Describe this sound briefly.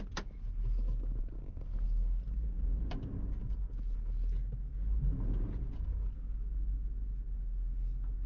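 Hummer H2's V8 running, a steady low rumble heard inside the cabin.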